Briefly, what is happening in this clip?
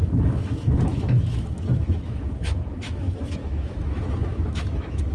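Tram in motion on street rails, heard from inside the car: a steady low rumble from the running gear, with louder surges and several sharp clicks and knocks from the wheels on the track.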